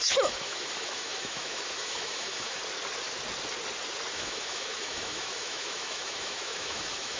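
One short sneeze, then the steady, even rush of running water from a garden waterfall.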